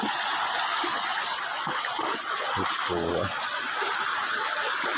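Muddy stream water running steadily, with short splashes as a bamboo-framed hand net is swept and scooped through the shallow current. A brief vocal sound comes a little after three seconds in.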